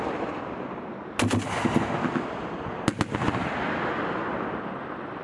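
M2 .50 caliber heavy machine gun firing two short bursts: about five rounds a little over a second in, then about three rounds a couple of seconds later. The reports echo across the range and die away slowly between and after the bursts.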